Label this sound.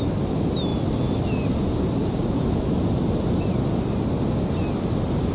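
gull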